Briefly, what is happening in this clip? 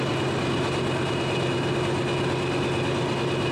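Ship's engine-room diesel machinery running: a loud, steady drone with a constant hum.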